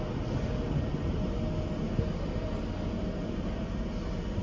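A Tyne and Wear Metrocar standing at an underground station platform, its onboard equipment running with a steady hum and a faint high tone.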